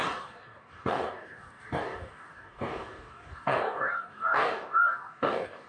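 Harsh bird calls repeated about once a second, coming faster and loudest around the middle, over a faint steady high tone.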